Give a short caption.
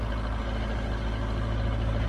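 Mauldin 1550-D asphalt paver's diesel engine running steadily at idle, with a few brief clanks from the machine.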